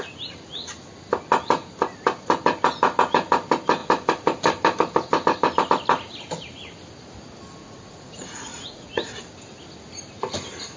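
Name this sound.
knife chopping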